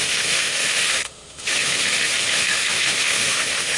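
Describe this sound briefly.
Wood lathe turning a large Kaizuka juniper log blank while a turning tool cuts into it: a loud, rough cutting noise, broken by short pauses as the tool comes off the wood.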